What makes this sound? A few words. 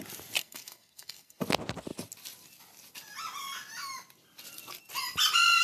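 rooster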